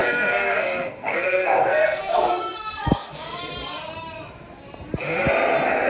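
A ewe and her newborn lambs bleating in a series of soft, pitched calls, with a quieter lull a little past the middle. The ewe is close by as she takes to both lambs.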